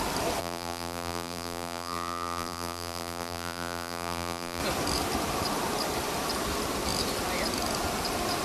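Busy indoor hall ambience: a steady murmur of distant voices, with a faint, high chirping that recurs throughout.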